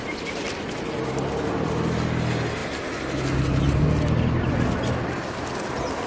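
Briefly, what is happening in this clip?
A dove cooing: two low, drawn-out coo phrases.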